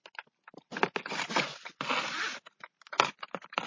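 Tibetan mastiff eating milk from a steel bowl: quick wet lapping clicks throughout, with louder bursts of scraping and slurping noise about a second in and again near the end.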